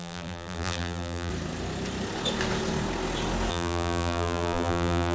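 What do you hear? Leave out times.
Motor vehicle engine running.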